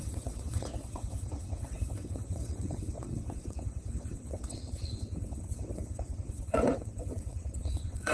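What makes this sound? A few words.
simmering gravy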